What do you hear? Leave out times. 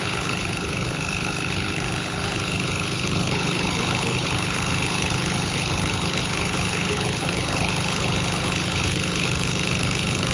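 JYL-PM-01 automatic industrial hat sewing machine running steadily, stitching rows of seams on a cap held in its clamp frame.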